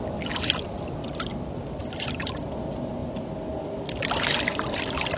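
A small hooked fish splashing in shallow water at the rocky edge as it is reeled in: a few short splashes, the longest about four seconds in, over a steady low background rumble.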